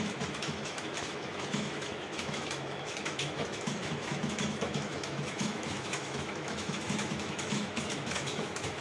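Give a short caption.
Several computer keyboards being typed on at once, a dense, continuous clatter of key clicks.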